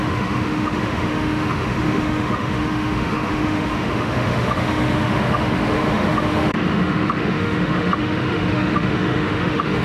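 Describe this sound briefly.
Steady hum of idling emergency-vehicle engines at a road-crash scene.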